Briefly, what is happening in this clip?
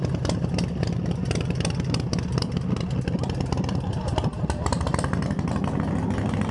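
Custom chopper motorcycle's engine running loud at low speed as it rides slowly past, with a dense low rumble of rapid exhaust pulses.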